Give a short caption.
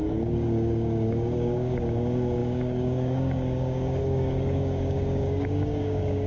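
ATV engine running as the machine is ridden, its pitch rising and falling with the throttle.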